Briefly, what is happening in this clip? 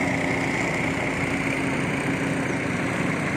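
Boat engine running steadily at a constant pitch, with water noise.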